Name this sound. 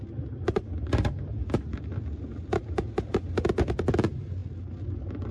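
fireworks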